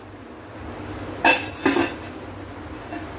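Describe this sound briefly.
Stainless-steel lid being fitted onto a Wonderchef double-walled stainless-steel milk boiler, metal clinking on metal.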